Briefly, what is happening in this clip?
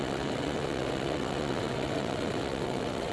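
Light single-engine propeller airplane's engine droning steadily in cruise, heard from inside the cockpit.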